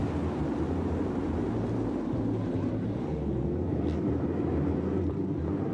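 A full pack of motocross bikes accelerating together off the start line, their engines blending into one continuous, steady din.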